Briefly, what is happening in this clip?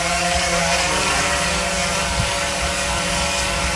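Steady motor hum made of several pitched tones that waver slightly, over a low rumble of wind buffeting the microphone.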